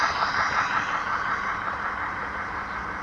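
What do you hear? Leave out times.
Model locomotive in the green 60103 'Flying Scotsman' livery, with its coaches, running past on a garden railway track: a steady whirring rumble of motor and wheels on rail.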